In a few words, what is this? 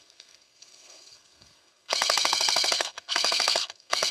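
airsoft gun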